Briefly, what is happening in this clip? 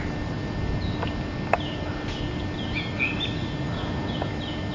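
Small birds calling faintly.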